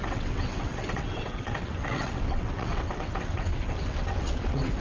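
Steady outdoor background noise with a few faint bird calls.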